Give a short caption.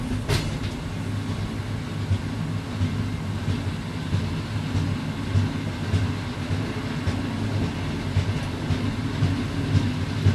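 Passenger train running over jointed track, heard from its rear: a steady low running rumble with the wheels clicking over rail joints.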